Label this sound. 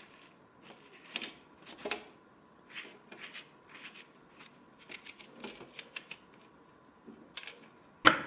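knife chopping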